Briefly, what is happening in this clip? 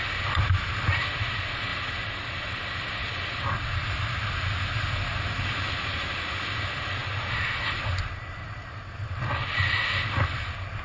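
Wind rushing over the camera's microphone in paraglider flight: a steady low rumble and hiss that swells now and then, with a few sharp knocks.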